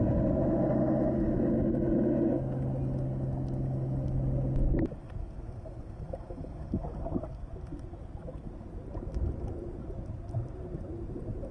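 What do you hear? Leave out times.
Muffled underwater sound as heard by a camera in a waterproof housing.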